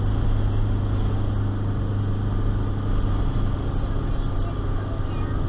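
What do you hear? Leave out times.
Ford Festiva's stock 63 hp four-cylinder engine, heard from inside the car, pulling hard under load with a steady drone while towing a trailer up a steep grade.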